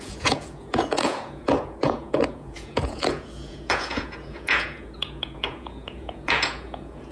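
Shells clicking and tapping as they are handled: an irregular string of sharp clicks, a few louder ones with a brief ring.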